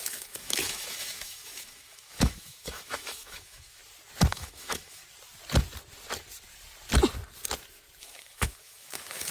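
A blade chopping in a steady series of sharp strokes, the loudest about one every second and a half, with softer rustling and tearing sounds between them.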